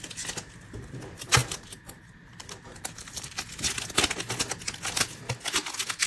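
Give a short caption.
Foil trading-card booster packs being handled and opened: a dense, uneven run of sharp crinkles and crackles from the foil wrappers, with a few louder snaps.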